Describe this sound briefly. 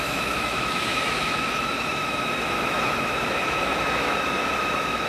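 High-speed bar-to-bar peeling machine running with steel bars feeding through it: a steady high-pitched whine over a constant mechanical clatter.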